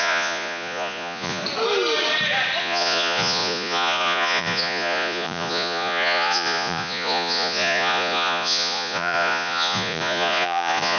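Volleyball being hit in an echoing gym hall: several sharp slaps of hand on ball, spread across the rally, over a steady mix of shouting players and spectator chatter.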